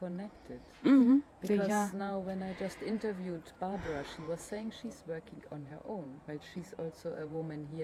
Office of Basilwizi Trust, Binga, Zimbabwe - Abbigal tells about BaTonga women...
We are sitting with Abbigal Muleya outside Basilwizi Trust’s Office in Binga, some voices from people working inside, and a herd of cows passing… the midday breeze is a pleasant cooling, unfortunately though it occasionally catches the mic…
Abbigal describes for listeners the spirit of unity and the concept of team-working among the BaTonga women she is working with, be it in pursuing traditional women’s craft like basket-weaving, or recently in an all-women fishery project. Abbigal is one of the founder members of ZUBO Trust, an organization aiming to enable women to realize, enhance and maximize their social, economic and political potential as citizens of Zimbabwe.
9 November, 12:25